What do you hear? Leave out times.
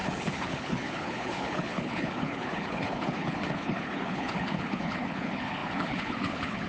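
Double-headed steam train, Bulleid West Country Pacific Eddystone and BR Standard tank 80136, running past, with its wheels clicking over the rail joints.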